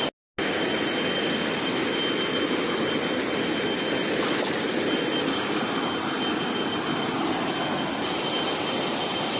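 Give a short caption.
Fast-flowing river rushing over boulders: a steady, even rush of water.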